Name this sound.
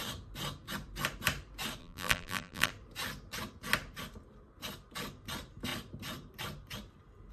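knife scraping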